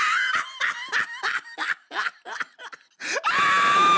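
High-pitched human screaming: a held scream at the start, short broken cries through the middle, then another long, steady scream from about three seconds in.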